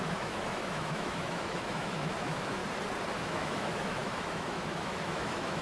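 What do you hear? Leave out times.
Fast-flowing forest creek: a steady, dense rush of running water with no pauses or changes.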